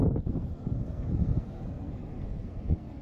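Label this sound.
wind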